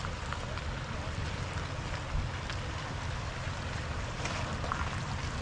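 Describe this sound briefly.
Wind buffeting the microphone in a steady low rumble, over a Toyota 4Runner crawling up a muddy, rocky trail.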